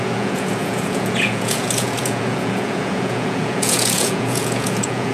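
Short crackling rustles of hands pressing egg-dipped chicken nuggets into breadcrumbs and setting them down on a paper-lined tray, the loudest about three and a half seconds in. A steady fan-like hum runs underneath.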